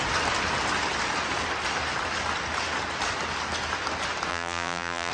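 Crowd applauding in an arena, a dense, steady clapping that gradually eases off.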